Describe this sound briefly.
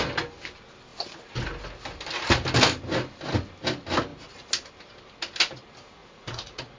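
Server motherboard being fitted into a steel chassis.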